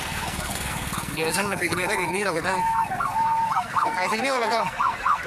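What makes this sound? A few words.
siren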